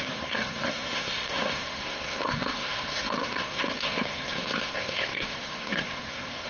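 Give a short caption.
A sow and her suckling piglets grunting and squealing in short, scattered calls, with small clicks and rustles in between.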